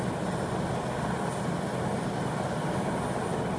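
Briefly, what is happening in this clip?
Westland Sea King rescue helicopter running steadily on the ground: the turbine engines and turning rotors make a continuous, even noise with a faint high whine.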